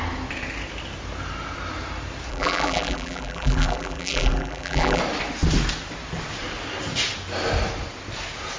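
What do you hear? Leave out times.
A toilet stall door being handled.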